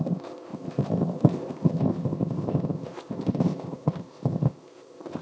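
Bicycle riding over a rough grassy field: a rapid, irregular clatter of knocks and rattles from the bike and the camera mounted on it, over a low rumble.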